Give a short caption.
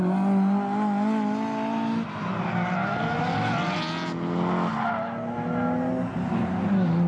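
Drift cars sliding through corners: engines revving hard, the revs rising and falling with the throttle, over tyres squealing and hissing.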